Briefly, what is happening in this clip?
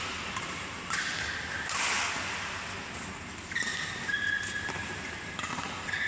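Badminton doubles rally.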